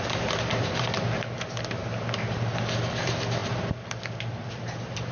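Foil sachet crinkling and dry premix powder pouring into a small pan in irregular little rustles and clicks, over a steady low hum. One sharp click about four seconds in.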